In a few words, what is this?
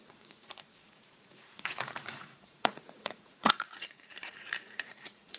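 foil wrapper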